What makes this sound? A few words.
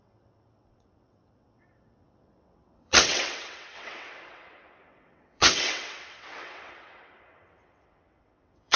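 rifle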